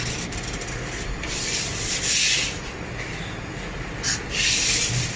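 Marker pen and plastic pattern ruler scratching and rubbing on brown pattern paper as lines are drawn, in four short scratchy strokes, the loudest a little before the middle.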